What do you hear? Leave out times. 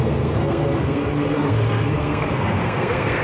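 Daewoo BF106 bus's diesel engine running steadily as the bus drives slowly past close by, over a background of street traffic.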